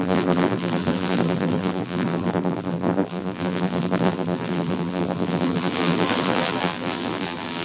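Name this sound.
wind noise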